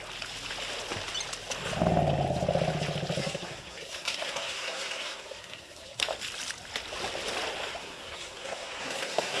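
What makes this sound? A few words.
water splashing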